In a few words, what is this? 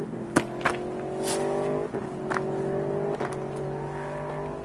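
vehicle engine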